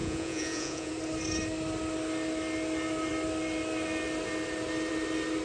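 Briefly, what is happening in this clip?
Spindle of a 4-axis CNC wood router running at a steady pitch, its long thin bit cutting into a wooden block, a constant machine tone over the hiss of the cut.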